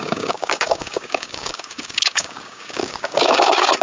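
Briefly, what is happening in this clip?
Large wall panels being handled and pushed into place against the walls of a small shower stall.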